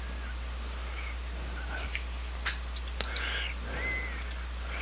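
Computer mouse clicking: several sharp clicks, most of them in a quick run between about two and three and a half seconds in, over a steady low hum, with a few faint short high chirps.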